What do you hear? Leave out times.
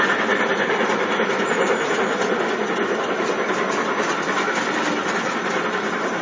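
Steam-hauled train behind a GWR Castle-class locomotive running away into the distance: a steady rumble of wheels on rail that slowly fades.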